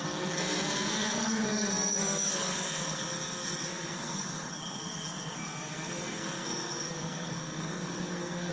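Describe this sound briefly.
DJI Phantom 3 Standard quadcopter's four propellers and motors whining in flight, the pitch wavering up and down as it manoeuvres.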